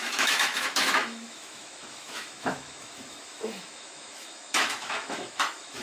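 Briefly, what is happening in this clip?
Bowls and eating utensils clattering at a meal.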